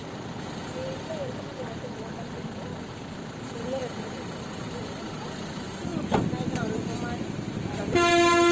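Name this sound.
vehicle horn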